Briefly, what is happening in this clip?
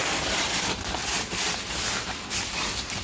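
Cordura seat-cover fabric rustling and scraping as it is pulled and worked down over a truck's rear seat cushion.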